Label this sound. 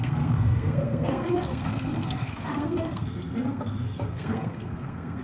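simmering gravy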